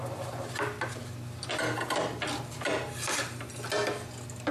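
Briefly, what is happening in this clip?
Thin cut wooden workpiece and small cut-out wood pieces sliding and scraping across a scroll saw's metal table, in a string of short rubbing strokes with light knocks of wood.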